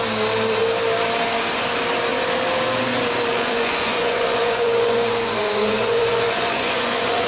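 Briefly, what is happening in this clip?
Electrolux Powerlite 1700 W bagged upright vacuum cleaner switched on and pushed over carpet.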